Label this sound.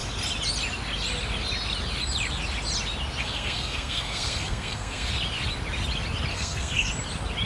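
bird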